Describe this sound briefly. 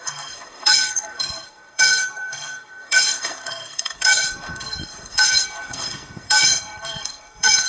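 Level-crossing warning bell of an AŽD 71 signal ringing with evenly spaced strokes, the crossing's warning active for an approaching train.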